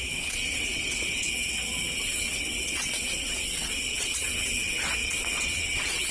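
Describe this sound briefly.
Nighttime chorus of crickets, a steady high chirring without a break, with a few brief clicks and rustles scattered through it.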